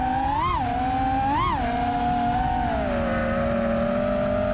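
FPV quadcopter's brushless motors whining. The pitch jumps up sharply twice, about a second apart, as the throttle is punched, then settles lower and steady.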